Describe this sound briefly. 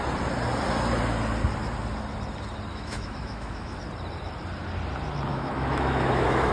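Road traffic passing on a freshly repaved road. Several vehicles go by one after another, each swelling and fading with tyre and engine noise.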